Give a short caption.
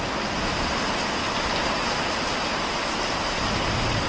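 Heavy rain pouring down steadily.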